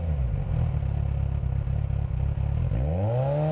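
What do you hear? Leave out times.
Kawasaki Z1000SX inline-four through a Toce three-port exhaust.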